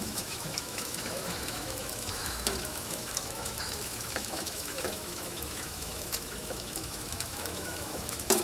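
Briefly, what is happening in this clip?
Chicken pieces deep-frying in hot oil: a steady crackling sizzle, with a few sharp metal clinks from the wire strainer.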